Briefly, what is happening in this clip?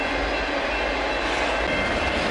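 Union Pacific double-stack container train's cars rolling past.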